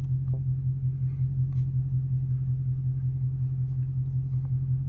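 A Ford Mustang GT's 5.0-litre V8 idling, heard from inside the cabin as a steady low rumble.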